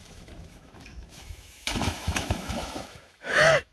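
A mountain bike and rider crashing into a shallow creek: a sudden loud splash and clatter about two seconds in, followed near the end by a short, loud cry from a person.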